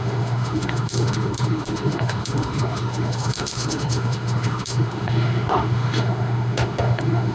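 Salt shaker being shaken over roasted peanuts on a ceramic plate: faint, irregular ticks and patter of salt grains, over a steady low hum.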